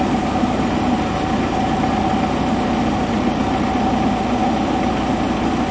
Sound effects > Vehicles
final bus 10
bus, hervanta